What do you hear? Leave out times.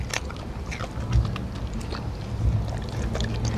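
Doberman eating a raw-food meal from a glass dish close to the microphone: chewing with many sharp clicks and cracks.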